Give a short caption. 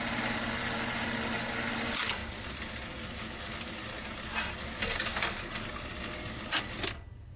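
Vinyl record surface noise: a cluster of sharp clicks and pops.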